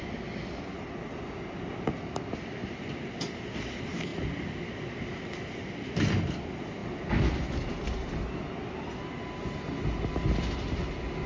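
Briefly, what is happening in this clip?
R188 subway train running on elevated track, heard from inside the front cab.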